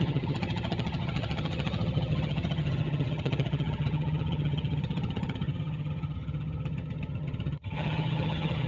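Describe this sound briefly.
Single-cylinder diesel engine of a homemade ledok dump truck running steadily as the loaded truck drives along, a low engine note with a diesel clatter.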